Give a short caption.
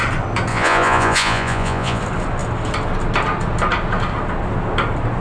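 Scattered clicks, knocks and scrapes of a shower enclosure's metal frame being fitted against the wall.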